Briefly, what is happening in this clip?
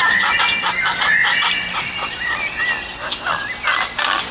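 Birds chirping over a dense run of sharp clicks.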